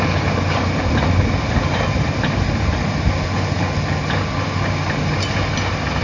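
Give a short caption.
Distant Fiat Kobelco EX355 excavator's diesel engine running steadily as it works, over the hiss of flowing river water.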